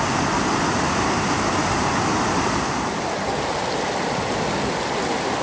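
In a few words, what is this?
creek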